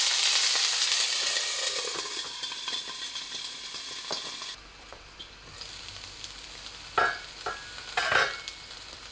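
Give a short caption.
A loud hiss of water hitting a hot non-stick pan of frying gyoza dumplings.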